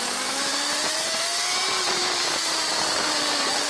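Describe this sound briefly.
Kawasaki ZZR1400's inline-four engine at full track speed, its pitch climbing under acceleration and dropping back again and again as it is ridden through corners, with wind rushing over the on-board microphone.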